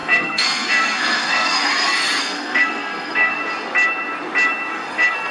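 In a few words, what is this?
crossing bell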